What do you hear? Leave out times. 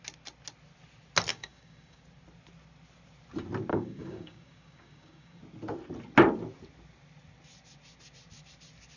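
Cloth rag rubbing hard over a shell cordovan leather shoe upper, scrubbing off caked old polish with acetone.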